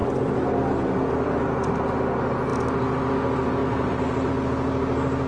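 New Flyer D40LF diesel transit bus idling while standing still, its engine running at a steady, unchanging pitch.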